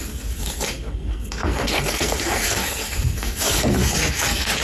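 Heat transfer paper being peeled off a sticky cutting mat: a faint crackling, tearing peel that grows louder about four seconds in.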